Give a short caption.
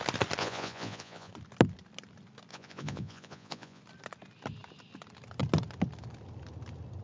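Rain pattering on a tent.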